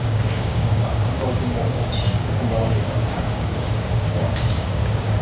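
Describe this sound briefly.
Slurping of noodles and broth from a stainless-steel bowl, with metal chopsticks clinking against its rim several times, over a steady low hum.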